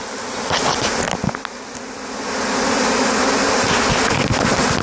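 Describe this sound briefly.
Honeybees of a newly hived swarm buzzing over the hive's top bars: a steady hum with scattered sharp clicks.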